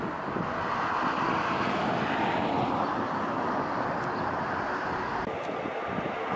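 Twin-engine jet airliner at takeoff thrust, a steady rushing roar as it rolls and climbs away. About five seconds in, the sound cuts to a quieter engine hum with a faint steady whine from a jet on the taxiway, and wind buffets the microphone.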